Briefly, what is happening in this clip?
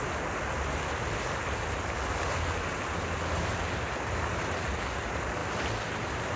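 Fountain jets and sprays falling into a basin, a steady splashing rush of water.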